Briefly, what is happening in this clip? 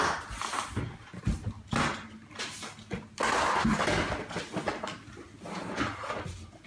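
Irregular thumps and scuffling of a child dropping down and crawling across a hardwood floor.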